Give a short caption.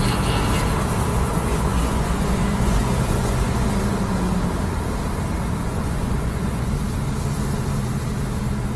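In-cabin noise of a Tesla Model S Plaid driving at moderate speed: steady tyre and road rumble with a low drivetrain hum.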